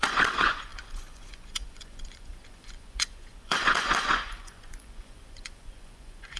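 Semi-automatic pistol firing two quick shots, then about three seconds later three more in rapid succession, each shot trailing a brief echo. Faint clicks sound between the groups.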